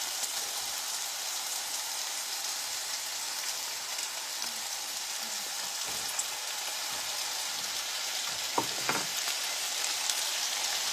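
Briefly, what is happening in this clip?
Aromatics sizzling in oil in a frying pan while sliced bitter melon is tipped in: a steady frying hiss that grows slightly louder, with a few knocks.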